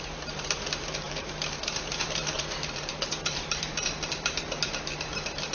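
A utensil stirring and beating a thick, sticky cornflour-and-sugar halwa mixture in a glass bowl, with rapid clicking and scraping against the glass several times a second. A steady low hum runs underneath.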